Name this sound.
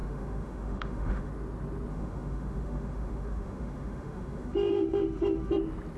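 car horn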